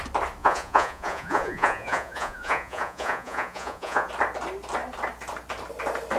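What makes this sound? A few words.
applause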